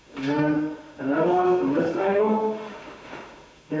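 A man's voice making two drawn-out sounds without clear words, the first about a second long and the second, longer one rising slightly in pitch.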